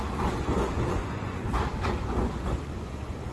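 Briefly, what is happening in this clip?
Emergency vehicle siren wailing.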